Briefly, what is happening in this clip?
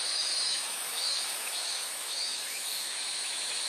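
Insects chirring in the undergrowth: a steady high-pitched drone.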